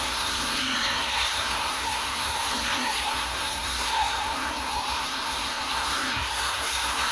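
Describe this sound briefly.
Long-handled electric back shaver buzzing steadily as it is worked over the back, its pitch dipping and recovering again and again as the head is pressed and dragged through the hair.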